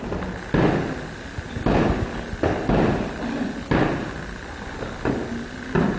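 Gloved punches landing with sharp thuds, about one a second, each followed by a short echo off the hall walls.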